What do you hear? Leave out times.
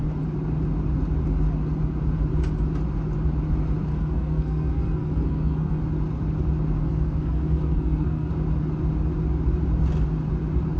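Airbus A321 cabin noise while taxiing after landing: the jet engines at idle give a steady hum over a low rumble, with a couple of faint clicks.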